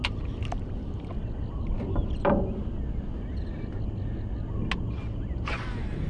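Ambience aboard a small boat on open water: a low steady rumble with a handful of sharp clicks and knocks spread through, and a brief noisier rush near the end.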